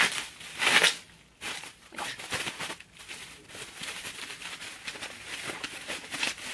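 Plastic bubble wrap crinkling and rustling as a book is worked out of it, with louder crackles near the start and about half a second in, then lighter steady rustling.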